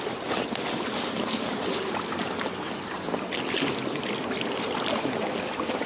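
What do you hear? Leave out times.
Kayak paddles dipping and pulling through calm river water, with trickling drips and small splashes and scattered light clicks.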